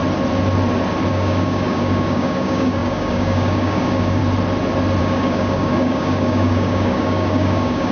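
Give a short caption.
Sightseeing river boat's engine running steadily, heard on board: a low, unevenly pulsing drone with a steady hum over it.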